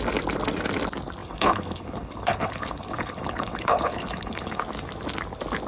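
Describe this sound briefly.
Liquid poured into a pan of vegetables and a fish stew simmering, a steady watery bubbling. A few sharp knocks are scattered through it.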